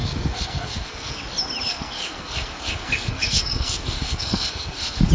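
Many high, thin bird chirps and short downward-sliding calls in quick succession, with a few brief high notes each held about half a second. A low rumble comes in near the end.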